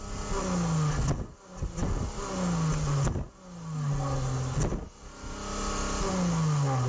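Dodge Challenger's exhaust heard at the tailpipe as the engine is revved about four times in quick succession. Each rev climbs and then falls away in pitch, with a sharp snap as it ends.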